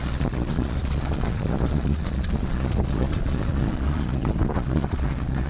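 Wind buffeting the microphone over the continuous rattle and knocking of a mountain bike ridden fast down a rough dirt trail, with a sharp tick about two seconds in.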